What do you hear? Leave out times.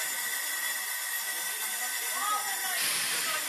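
Narrow-gauge steam tank locomotive standing with steam hissing steadily.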